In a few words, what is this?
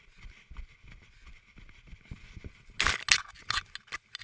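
footsteps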